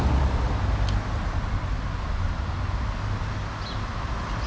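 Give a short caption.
Road traffic going past.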